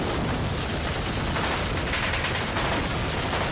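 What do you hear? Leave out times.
Heavy, continuous automatic gunfire, many rounds packed close together, loud throughout.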